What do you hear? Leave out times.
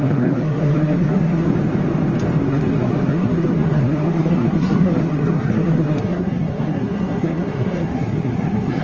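Steady low rumble of a Boeing 747-400's engines and airflow, heard from inside the passenger cabin in flight.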